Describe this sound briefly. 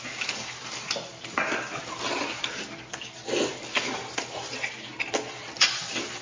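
Close-miked eating: two people gnawing stewed beef off the bone and chewing, a dense run of wet smacks and short clicks, with now and then a brief low hum or grunt.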